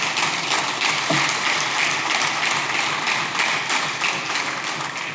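Audience applauding, many hands clapping, dying away near the end.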